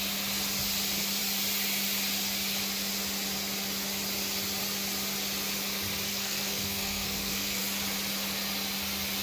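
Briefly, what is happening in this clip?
Carpet extraction wand spraying cleaning solution and sucking it back up from a heavily soiled carpet: a steady hiss over a constant low hum.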